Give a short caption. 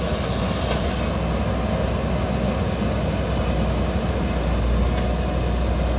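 JCB backhoe loader's diesel engine running steadily under load while the backhoe arm digs.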